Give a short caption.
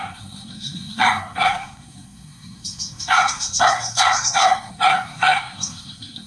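Short animal calls, some single and some in quick runs of two to four, with high bird chirps in between.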